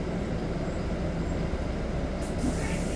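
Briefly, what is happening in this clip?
City bus running, a steady drone of motor and road noise.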